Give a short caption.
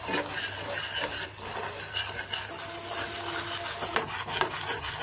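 Steel spoon stirring and scraping sugar and water around a metal saucepan in short irregular strokes, with a grainy rasp, as the sugar melts down into caramel.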